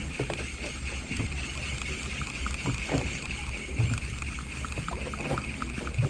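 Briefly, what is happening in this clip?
Steady ambient noise aboard a small boat at sea: a low rumble with a steady hiss over it, broken by a few soft knocks.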